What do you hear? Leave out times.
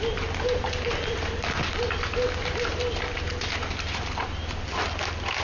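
A dog running through dry leaves, sticks and brush on the forest floor.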